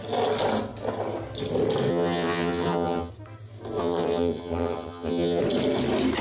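Water rushing and splashing, swelling and fading in about four surges.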